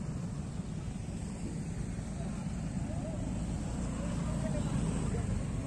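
Motor scooters running on a flooded road: a steady low engine rumble with faint voices in the background.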